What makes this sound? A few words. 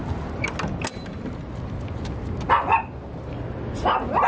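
dog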